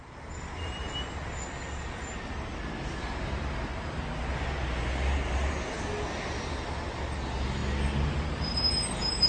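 Loud, steady low rumble with a broad hiss that fades in at the start and swells a little around the middle, with a few faint thin high tones near the end.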